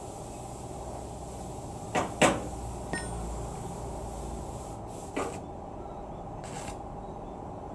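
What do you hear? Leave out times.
Scattered sharp metal clicks and knocks of a hand tool against a sheet-steel car bumper.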